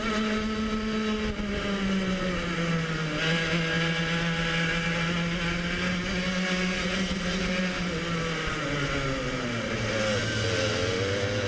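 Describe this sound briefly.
Club100 115cc TKM two-stroke kart engine running at racing revs, heard onboard.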